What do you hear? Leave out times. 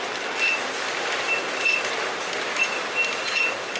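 Empty freight wagons rolling past at speed: continuous wheel-on-rail noise with frequent clanks and rattles from the empty cars, and a thin, steady high-pitched wheel squeal.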